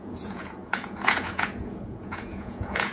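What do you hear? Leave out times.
Jewellery being handled out of sight: a handful of short crinkles and clicks as earrings are put away and the next pair is taken out.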